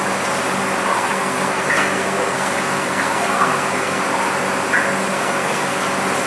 tondatei.de: hamburger hafen rickmer rickmers - maschinenraumatmo
schiff, maschinenraum, motor, tropfen
March 2010